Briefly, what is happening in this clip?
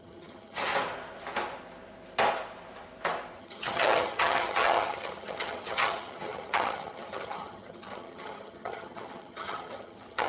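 Wire dog crate rattling and clinking in irregular bursts as a puppy noses at its bars.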